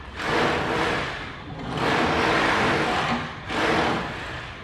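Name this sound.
plastering tool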